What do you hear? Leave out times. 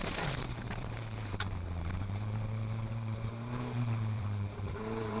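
Offroad race vehicle's engine heard from inside the cockpit while racing, its pitch rising and falling with the throttle.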